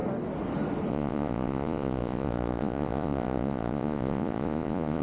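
A steady engine drone, a constant hum over dense rumbling noise, with no break or change.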